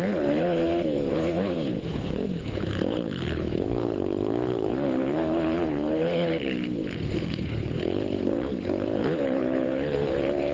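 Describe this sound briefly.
Motocross dirt bike engine heard close up from the bike carrying the camera, revving up and dropping back over and over as the throttle opens and closes through jumps and turns.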